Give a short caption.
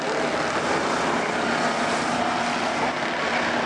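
Street stock race car engines racing round a dirt oval: a steady, blended engine drone from the cars on the track.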